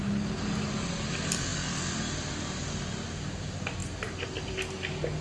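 Motorcycle running at low speed, with its engine humming steadily under tyre and wind noise on a rough, patched asphalt road. One sharp click comes about one and a half seconds in, and a handful of short high ticks near the end.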